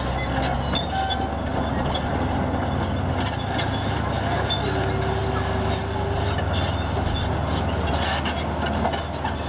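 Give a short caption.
Komatsu D65P crawler bulldozer's diesel engine running under load as it pushes earth and rock, its note shifting a few times, with short metallic squeals and clatter from its steel tracks.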